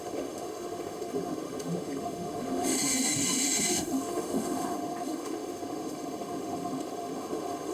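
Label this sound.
scuba regulator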